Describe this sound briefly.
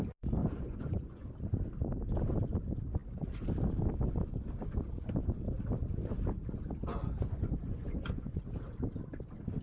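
Wind buffeting the microphone on an open boat deck.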